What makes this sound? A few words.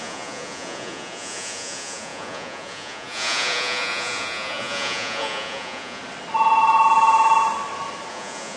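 departure bell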